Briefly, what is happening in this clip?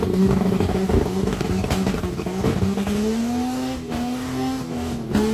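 Off-road 4x4 SUV engines revving hard under load in deep mud, the pitch swelling and sagging again and again as the throttle works.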